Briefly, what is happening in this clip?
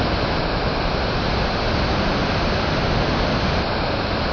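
Fukuroda Falls, a wide multi-tiered waterfall, pouring over rock: a loud, steady rush of falling water.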